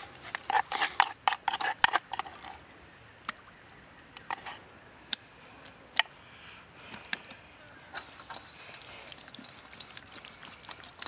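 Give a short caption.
Wet slapping and squelching of hands rubbing a chili and herb paste into the skin of a raw whole duck in a metal wok, with many short taps and clicks.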